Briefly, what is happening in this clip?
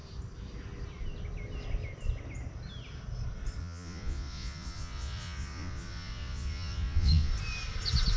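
Whine of an E-flite F-16 Thunderbirds 70 mm electric ducted-fan RC jet taking off.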